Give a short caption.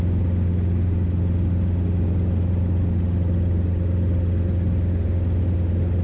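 Robinson R22 helicopter in cruise flight: the steady drone of its piston engine and rotors, loud and unchanging throughout.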